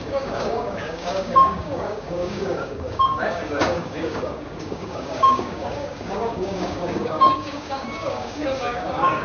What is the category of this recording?
Soundscapes > Urban